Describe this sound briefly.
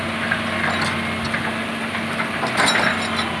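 Crawler excavator's diesel engine running steadily, with a hydraulic whine rising and falling as the boom and bucket move. Scattered clusters of knocks and cracks come as the bucket teeth press and shift the logs of the bridge.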